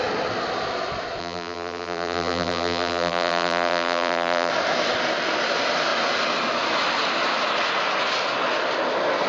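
Turbine engine of a Skymaster BAe Hawk radio-controlled model jet running up to full power for the takeoff roll, a steady loud jet roar that grows louder about two seconds in. Near the end the sound takes on a sweeping tone as the model lifts off and climbs away.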